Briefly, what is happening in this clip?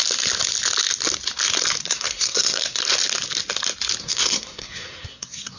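Foil wrapper of a 2018 Panini Unparalleled football card pack being torn open and crinkled by hand.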